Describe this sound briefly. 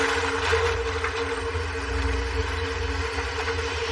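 Propeller airliner's piston engines droning steadily, heard from inside the cockpit, with a constant low rumble and a steady hum.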